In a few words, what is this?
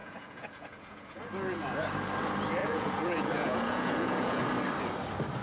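outboard motor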